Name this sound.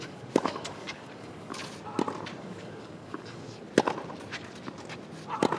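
tennis rally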